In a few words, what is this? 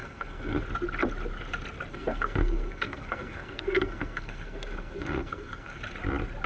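kayak paddling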